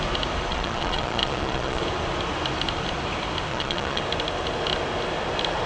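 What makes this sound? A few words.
jet airliner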